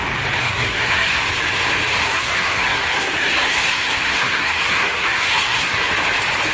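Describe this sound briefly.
A Pakistan Railways diesel locomotive passes close by.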